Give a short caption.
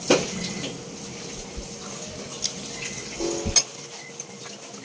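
Dishes, pots and cutlery clinking and knocking together in a kitchen sink as they are washed by hand, with a few sharper knocks.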